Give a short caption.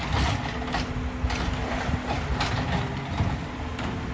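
Mack MRU refuse truck with a McNeilus ZR side loader, its engine running with a steady hum.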